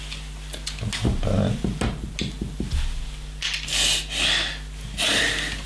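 Loose LEGO plastic bricks clicking and rattling as hands pick through a pile of pieces and press bricks together, with a rustle of rummaging near the end. A low steady hum runs underneath.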